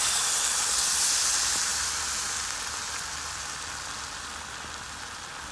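Spoonful of ground-rice batter deep-frying in hot oil: a loud sizzle as it goes in, settling over a few seconds into a gradually quieter, steady sizzle.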